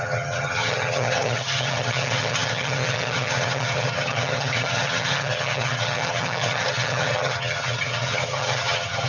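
Electric meat grinder running with a steady motor hum while grinding soaked chicken heads. A continuous crackling, crunching noise comes from the bone and meat being forced through the auger and plate.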